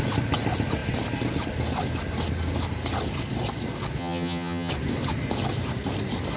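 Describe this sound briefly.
A metal scoop scraping and churning hot sand and roasting kernels in an iron wok: a continuous gritty rasp with many small rattling clicks, over a low street hum.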